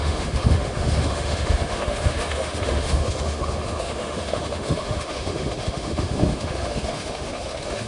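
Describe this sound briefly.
Quicklime slaking in a plastic tub of water: the mix boiling and sputtering with a dense, steady crackle of bubbling, a sign the lime is still reacting and not yet ready to spread on the pond.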